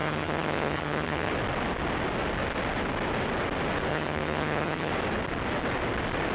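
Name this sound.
wind noise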